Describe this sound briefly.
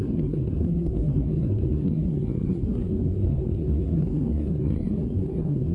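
Cabin noise inside a Boeing 737-800 on final approach with flaps extended: a loud, steady low rumble of the CFM56 engines and airflow, with many light ticks running through it.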